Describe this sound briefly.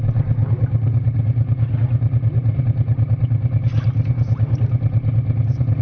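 Motorcycle engine idling with a steady low throb, with a few brief sharp clicks and clanks over it.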